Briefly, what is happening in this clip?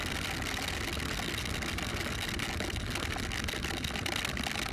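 Wind noise on the camera microphone of a small motorcycle riding through the rain on a wet road, with the motorcycle's engine underneath, its pitch rising several times as it accelerates.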